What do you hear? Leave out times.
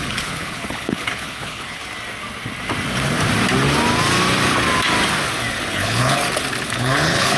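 Off-road vehicle engine revving under load.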